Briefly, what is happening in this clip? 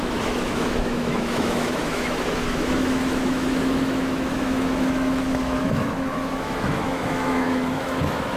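Surf and spray rushing, with the steady hum of a small Boston Whaler's Yamaha outboard motor as it runs through rough inlet waves.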